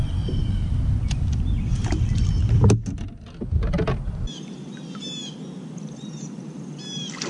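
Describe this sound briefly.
Wind rumbling on an action camera's microphone, with the water and knocks of a kayak being paddled.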